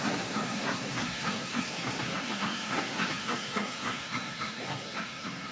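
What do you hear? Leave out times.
Steam locomotive working a passenger train away with a steady beat of exhaust chuffs over the hiss of steam from its cylinder drain cocks. The beats quicken as it gathers speed and fade as it draws away.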